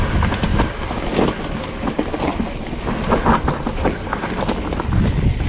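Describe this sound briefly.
Wind buffeting an action camera's microphone over the noise of a mountain bike riding a rough dirt singletrack: tyres on the ground and the bike rattling.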